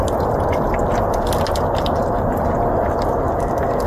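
Plastic maple-sap collection bag crinkling, with scattered small clicks from the frozen sap chunks shifting inside it, as the liquid sap is poured off into a plastic bucket.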